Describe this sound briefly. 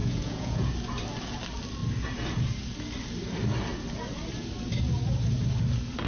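Beef skirt (anchangsal) sizzling on a tabletop Korean barbecue grill plate, a steady frying hiss with a few sharp clicks as pieces are laid down and moved on the plate.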